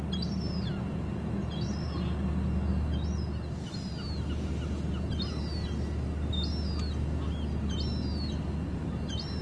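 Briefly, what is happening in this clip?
Low, steady machinery drone from the Azamara Pursuit cruise ship moving slowly past.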